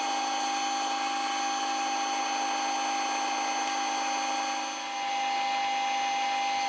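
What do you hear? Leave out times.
Metal lathe turning a long bar with a follow steady in place.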